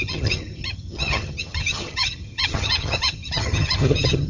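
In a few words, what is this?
animal calls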